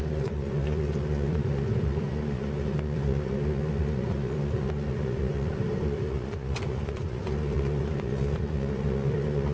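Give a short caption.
Road noise of a car driving slowly, heard from inside: a steady low rumble of tyres and engine with a steady hum over it.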